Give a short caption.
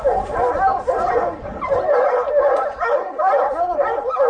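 A pack of lion hounds baying and bawling without a break, many voices overlapping, as they hold a mountain lion treed.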